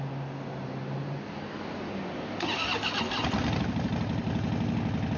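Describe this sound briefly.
2013 Harley-Davidson Dyna Wide Glide's Twin Cam 103 V-twin, fitted with a Samson exhaust, being started. After a short whir and a click.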